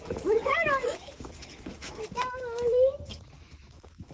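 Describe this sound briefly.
A black Labrador being led out on a leash: a run of clicks and knocks from the door, footsteps and claws.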